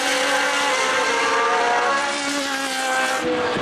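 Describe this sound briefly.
Historic Formula One cars with 3.0-litre Ford Cosworth DFV V8 engines, the 1979 Ligier JS11 among them, revving high and shifting gear as they race past, often several engines sounding at once.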